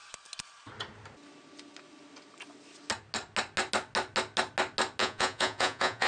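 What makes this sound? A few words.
mallet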